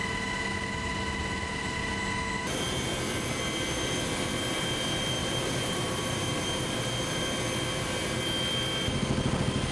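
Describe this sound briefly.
Military helicopter in flight heard from inside the cabin: steady turbine whine over rotor noise, in several clips joined by abrupt cuts.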